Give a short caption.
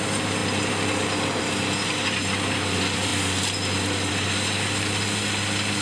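New Holland T7050 tractor's six-cylinder diesel engine running steadily under load as it pulls a Horsch Pronto DC4 seed drill through tilled soil, mixed with the rumble and clatter of the drill working the ground.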